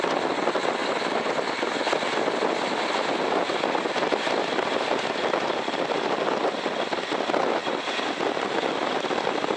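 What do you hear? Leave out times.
JNR KiHa 40 diesel railcar running, heard from inside the car: a steady drone of engine and wheels on rail.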